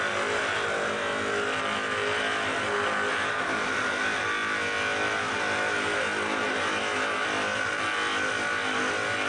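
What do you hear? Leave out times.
Hypervolt percussion massage gun running steadily, a continuous motor hum with a high whine, its head pressed against the muscles of the upper back.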